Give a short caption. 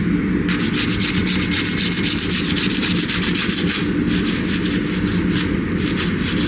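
Emery board filing fingernails.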